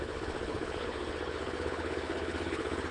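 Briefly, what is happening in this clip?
Polaris Ranger XP 1000 UTV's twin-cylinder engine started.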